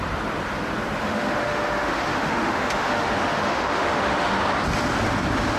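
Steady outdoor background noise, a low rumble and hiss like distant traffic, growing slightly louder toward the end, with a couple of faint clicks.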